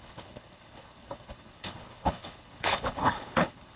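Light handling sounds: scattered clicks and taps from hands working electrical tape around a heavy cable on a wooden tabletop, with a short cluster of louder rustling taps about three seconds in and a sharper knock near the end.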